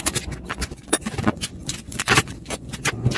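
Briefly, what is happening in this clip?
Kitchen knife cutting peeled sweet potatoes on a wooden cutting board: a string of irregular knocks and taps.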